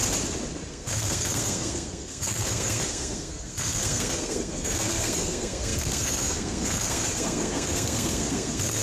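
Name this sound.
freight train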